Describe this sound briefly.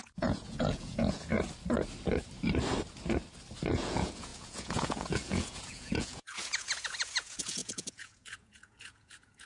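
A run of different animal calls, one after another.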